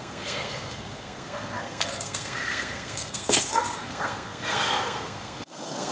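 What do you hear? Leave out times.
Sea surf washing on a pebble beach.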